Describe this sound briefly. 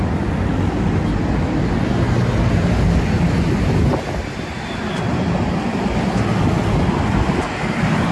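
A large engine running with a steady low hum under wind-like rushing noise.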